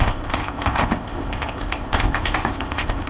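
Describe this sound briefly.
Typing on a computer keyboard.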